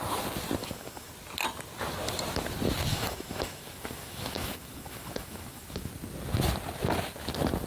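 Spinning reel and fishing rod being handled just after a cast: a run of short, sharp clicks, irregular and roughly one a second, over a faint hiss.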